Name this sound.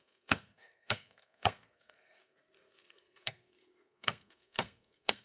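hand tool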